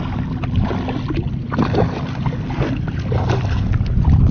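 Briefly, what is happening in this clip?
Water splashing as a hooked speckled trout thrashes at the surface while it is fought to the net, over choppy shallow bay water, with wind rumbling on the microphone. Many short splashes and knocks are scattered throughout.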